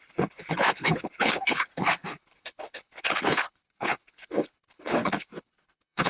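A string of short, irregular scrapes and knocks from workpieces and tools being handled and set down on a plywood workbench.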